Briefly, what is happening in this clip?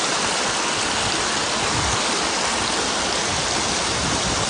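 Shallow stream running over rocks, a steady rushing of water.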